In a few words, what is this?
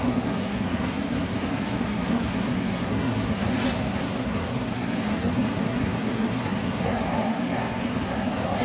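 machine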